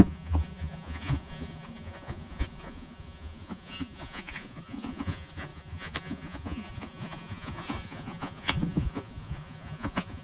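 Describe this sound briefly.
Handling noise as a leather cover is stretched and pressed over a ribbed plastic armrest lid: scattered clicks, taps and rubbing.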